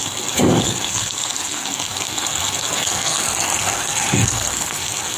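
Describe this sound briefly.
Cabbage-and-pea curry simmering in a metal pan, a steady bubbling hiss as the cabbage cooks down in the water it has released.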